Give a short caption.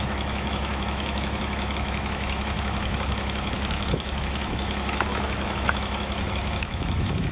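A steady low mechanical hum, of the kind an idling engine makes.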